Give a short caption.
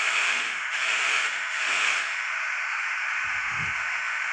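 Steady rushing wind and road noise of a moving bus, rising and falling a little.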